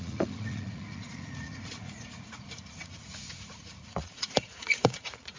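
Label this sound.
car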